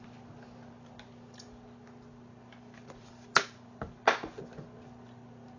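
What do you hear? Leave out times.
A glass bottle being handled and set down.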